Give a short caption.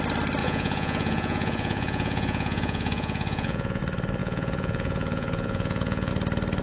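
An engine running steadily close by, with a fast, even pulsing throbbing.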